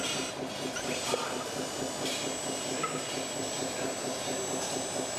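Radio-controlled model trucks and construction machines running: a steady mechanical whir of small motors and gears, with a thin high whine.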